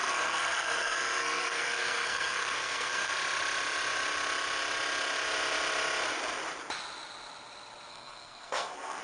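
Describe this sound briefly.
Double-needle computerized quilting machine with a Pfaff sewing head stitching, a steady mechanical running.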